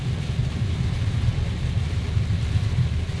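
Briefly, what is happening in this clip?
Steady low rumble of a car driving on a wet road, heard from inside the cabin, with heavy rain hissing on the windscreen and roof.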